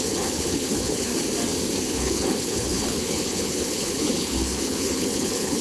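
Steady rushing of water spilling over a small concrete weir into a shallow stream, with a few low rumbles in between.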